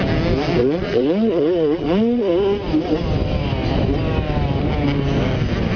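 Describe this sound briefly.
Mini dirt bike engine heard close from the rider's helmet, revving up and down with the throttle and gear changes while racing round a motocross track.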